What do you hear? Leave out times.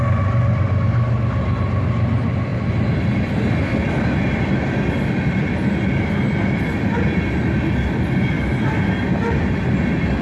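Freight train passing at close range.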